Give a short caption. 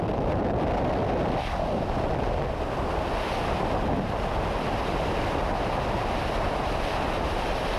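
Steady rush of the freefall airstream buffeting the camera's microphone during a tandem skydive, loud and even throughout.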